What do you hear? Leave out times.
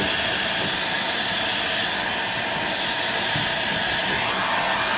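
Handheld Ozito electric heat gun blowing hot air onto a vinyl go-kart sticker to soften it, its fan and airflow making a steady even rush.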